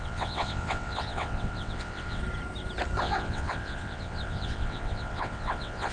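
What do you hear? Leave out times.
A hen clucking and her baby chicks peeping as they peck at food, many short calls and sharp little sounds following one another throughout.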